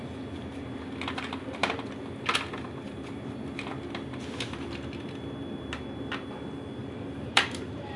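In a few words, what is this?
tool handling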